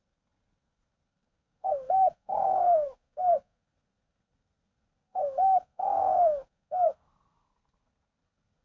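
Spotted dove cooing: a three-note call, a short wavering coo, a long falling coo and a single short closing coo (the 'kuk satu' type), given twice about three and a half seconds apart.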